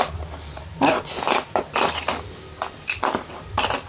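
Cardboard maze tiles of a Labyrinth board game being set down and slid into place on the board: a run of light, irregular clicks and taps.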